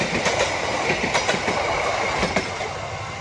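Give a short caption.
Passenger train carriages rolling past close by, wheels clacking over the rail joints in a dense, uneven rhythm.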